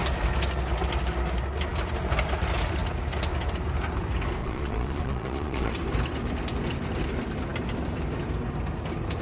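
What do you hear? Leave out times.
Driving noise heard from inside a moving car's cabin.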